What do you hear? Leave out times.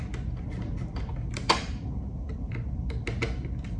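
Light clicks and taps of a screwdriver and wire being worked at a plastic lamp-holder terminal block.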